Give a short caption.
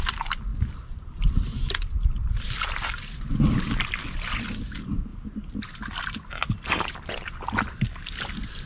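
Hands digging and groping through wet mud and shallow water among water hyacinth stems: irregular squelching and splashing, with scattered wet clicks.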